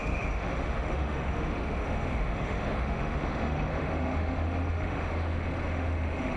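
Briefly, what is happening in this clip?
Street traffic noise.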